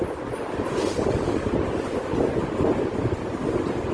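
Steady low rumbling noise, like moving air buffeting the microphone.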